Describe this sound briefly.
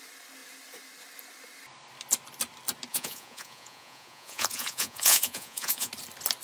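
Slime squeezed and kneaded by hand.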